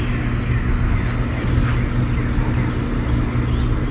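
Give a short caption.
A steady low hum with faint, short bird chirps over it.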